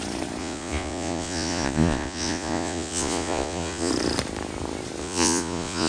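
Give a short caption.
British shorthair kitten purring steadily while it dozes.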